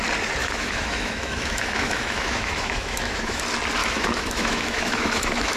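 Mountain bike riding uphill on a dirt trail: tyres on loose dirt and gravel under a steady low rumble, with scattered small clicks and ticks.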